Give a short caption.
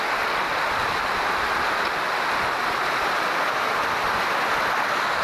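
Fast stream water rushing and splashing over rocks and small cascades in a steady, loud rush.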